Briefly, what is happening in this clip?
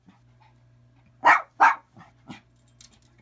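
Small fluffy dog barking at its own reflection in a mirror.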